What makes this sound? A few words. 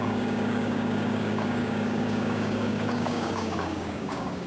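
rig engine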